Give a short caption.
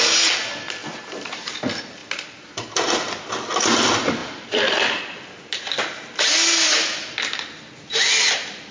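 Cordless drill boring through a steel exhaust downpipe, opening out a pilot hole to a larger size.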